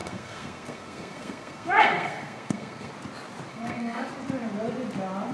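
Hooves of a Percheron draft horse trotting on an arena's dirt floor, with low voices talking. About one and a half seconds in, a brief, loud, high-pitched cry falls in pitch.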